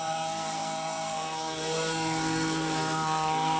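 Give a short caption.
Komatsu BC2600EZ brush cutter's 26cc two-stroke engine revving. It gives a few quick throttle blips.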